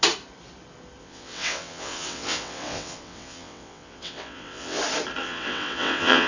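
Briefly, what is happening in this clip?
Philips BI210A valve radio switched on and warming up.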